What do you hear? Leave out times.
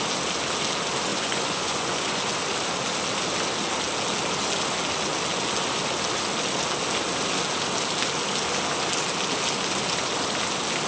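Steady rain falling on a car's roof and windshield, heard from inside the cabin.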